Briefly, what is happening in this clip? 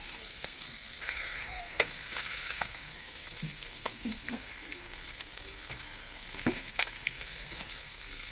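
Pieces of fish frying in hot oil in a pan: a steady sizzling hiss with scattered sharp pops, swelling louder a few times.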